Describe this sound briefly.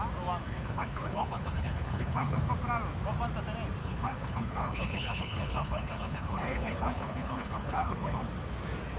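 Men's voices talking back and forth at a distance, over a steady low rumble.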